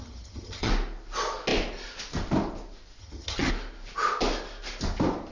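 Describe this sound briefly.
A person doing burpees.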